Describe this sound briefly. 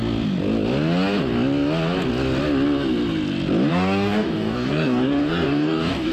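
Motocross dirt bike engine heard close up from on board, revving hard and easing off again and again as the rider works the throttle and shifts.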